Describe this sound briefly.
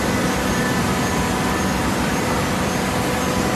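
Automatic horizontal hydraulic baler running: a steady mechanical hum and noise with faint constant whine tones, without a break.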